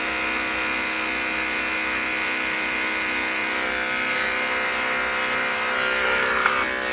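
Andis UltraEdge electric dog clipper with a number 10 blade running steadily as it clips a dog's coat against the grain, a steady buzzing hum. A small click comes near the end.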